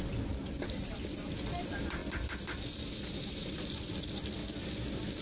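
Potato pancakes sizzling steadily as they fry in large pans of hot oil, with a quick run of sharp clicks about two seconds in.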